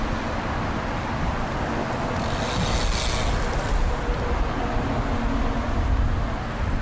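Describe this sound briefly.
Outdoor background noise dominated by a steady low rumble of distant vehicles.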